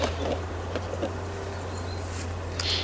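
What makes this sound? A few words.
hand tools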